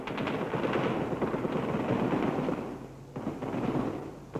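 Rapid bursts of automatic gunfire, crackling almost without a break, heard through an old radio broadcast recording. It eases off briefly a little after three seconds in and again near the end, then picks up.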